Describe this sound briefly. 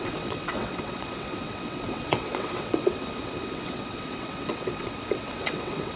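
Close-miked chewing of soft ripe banana.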